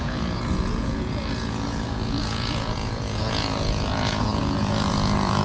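Piston engine of a radio-controlled scale model airplane flying over the field, a steady engine note that grows louder toward the end.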